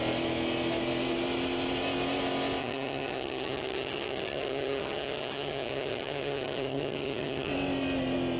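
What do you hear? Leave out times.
Super Late Model race car's V8 engine at racing speed, heard from inside the cockpit. The engine note climbs steadily.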